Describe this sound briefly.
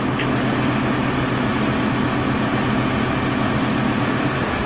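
Truck engine of a mobile container washing vehicle running steadily.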